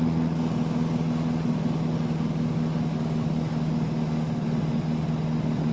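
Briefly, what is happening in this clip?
Tractor engine running steadily while driving along the road, heard from on board, with an even low drone.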